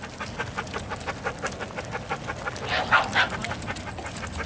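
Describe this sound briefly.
Dogs panting rapidly and steadily.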